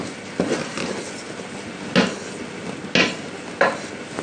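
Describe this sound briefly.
Wooden spatula knocking and scraping against a stainless steel pot while thick pounded yam is stirred and worked, in irregular knocks.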